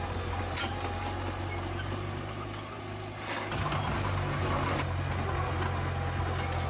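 Diesel engine of heavy earthmoving equipment running steadily under load, easing off briefly about two and a half seconds in and picking back up about a second later, with a sharp metallic clank about half a second in.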